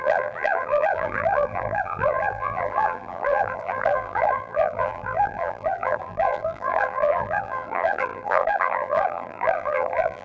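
Dogs barking and yipping rapidly and continuously, several short high barks a second overlapping one another.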